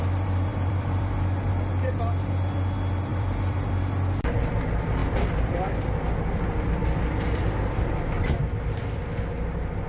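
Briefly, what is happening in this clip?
A motor engine running steadily with a loud, low drone.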